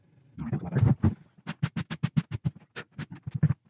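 Steel wool scrubbing back and forth across the frets of a guitar neck, in quick, even scratchy strokes about five or six a second, polishing the frets and clearing gunk off the fingerboard.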